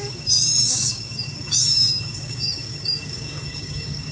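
Baby long-tailed macaque crying in distress after being warned off by an adult monkey: two loud, high-pitched cries in the first two seconds, then a few faint squeaks.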